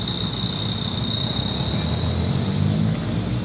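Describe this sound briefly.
Heavy truck hauling an excavator on a low-bed trailer, its engine running low under slow traffic with motorcycles passing. A steady high whine sounds over it, rising slowly in pitch.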